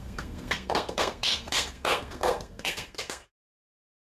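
A few people clapping unevenly in a small room. The sound cuts off suddenly about three and a half seconds in.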